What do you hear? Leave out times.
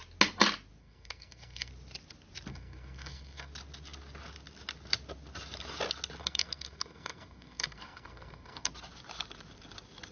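Pieces of tape being pulled off the roll, torn and pressed onto a cardboard box, with crinkling and sharp ripping sounds.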